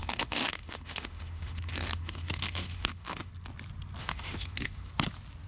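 Parcel packaging being torn open and crumpled by hand: irregular crackling and crinkling with a few sharp snaps.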